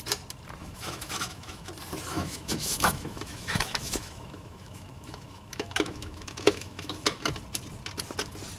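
Scattered light clicks and rustling from a gloved hand working plastic wiring-harness connectors and a clip onto a car starter, down among the engine's hoses and wiring.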